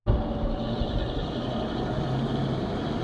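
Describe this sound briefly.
LAZ-699R coach's ZIL V8 petrol engine running steadily as the bus pulls away slowly and drives past.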